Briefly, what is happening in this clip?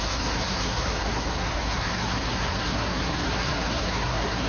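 Steady farm machinery noise as a tractor with a grain cart and a Case IH combine work beside the grain truck.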